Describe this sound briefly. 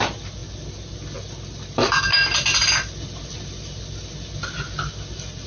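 Kitchen dishes and utensils clinking.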